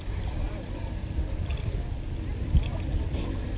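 Wooden boat being poled along calm water: a steady low rumble of water and wind, with one soft thump about three seconds in.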